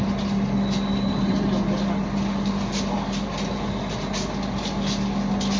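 Running noise inside a moving passenger train coach: a steady rumble with a constant low hum, and scattered sharp clicks from the wheels on the rails.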